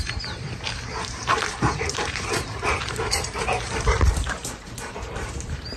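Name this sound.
dog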